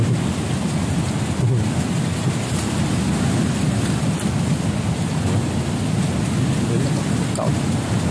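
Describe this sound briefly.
A steady low rushing noise runs throughout.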